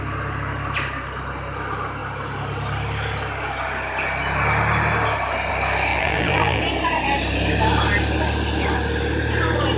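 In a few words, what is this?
vehicle engine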